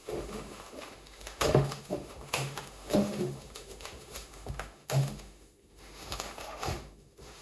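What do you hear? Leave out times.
Plastic wrap crinkling and rustling in irregular bursts of sharp crackles as it is stretched and pressed around the rim of a glass bowl.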